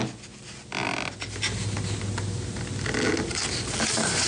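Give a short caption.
Upholstery material rustling and scraping against the dashboard speaker deck as hands tuck and seat its tabs, with scattered small clicks.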